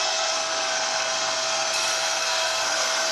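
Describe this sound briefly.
Steady whir with a constant high whine from the onboard machinery of a stationary Citymobil2 electric automated shuttle.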